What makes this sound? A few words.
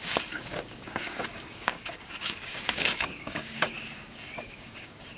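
handling noise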